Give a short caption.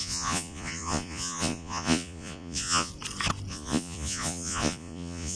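Close-miked biting and chewing of soft, powdery freezer frost.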